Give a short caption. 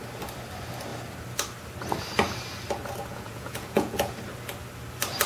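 Hook pick clicking and ticking inside a Euro cylinder lock's keyway as it lifts pins and knocks against the warding under tension wrench pressure.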